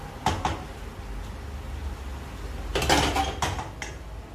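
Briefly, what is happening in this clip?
Cookware being handled.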